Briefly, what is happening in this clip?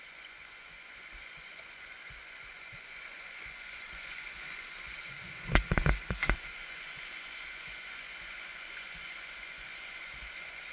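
Whitewater rapids rushing steadily, heard from a kayak running through them.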